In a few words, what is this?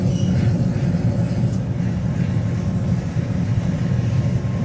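oil burner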